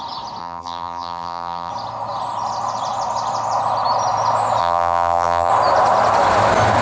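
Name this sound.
train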